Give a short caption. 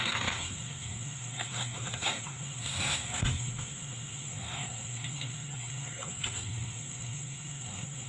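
Oil palm fronds and fruit bunches being cut down with a long-poled harvesting sickle.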